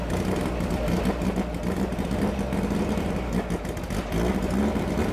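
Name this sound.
buggy engine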